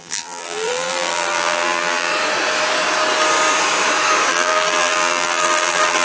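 A few clicks, then a heat gun's fan spins up, its whine rising over about a second and settling into a steady tone over rushing air. It is heating the aluminium wheel hub so that it expands and the frozen new wheel bearings can be driven in.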